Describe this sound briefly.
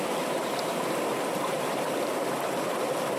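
Water spilling over a small stepped weir into a churning pool: a steady, even rush of flowing water.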